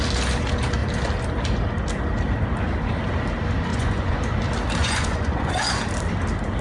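A dog eating dry kibble from a stainless steel bowl: crunching, with pellets clicking against the metal. A brief louder noise comes about five and a half seconds in.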